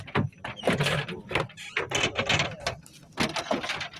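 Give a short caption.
Irregular clattering and knocking on a wooden boat deck, a handful of short noisy bursts, from footsteps and fishing gear being handled while a hooked fish is landed.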